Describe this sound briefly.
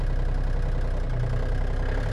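Compact tractor's engine running close by, its pitch shifting up and down as it pulls out.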